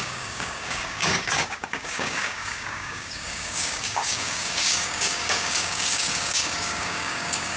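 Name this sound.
wood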